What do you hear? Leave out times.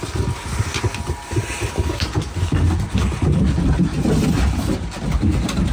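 Pit bull puppies scrambling and scuffling, a busy, irregular patter of paws with low thumps and a few sharp clicks.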